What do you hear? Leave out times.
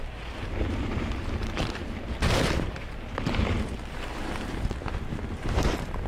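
Soft reformed gym chalk crushed by hand, powder pouring and crumbling with a steady gritty hiss. A handful of sharp crunches stand out.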